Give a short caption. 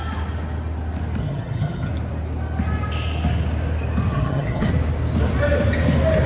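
A basketball bouncing on a hardwood gym floor during play, with short high sneaker squeaks and players' voices and shouts around it.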